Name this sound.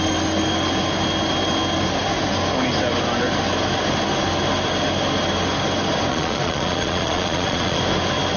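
lathe spindle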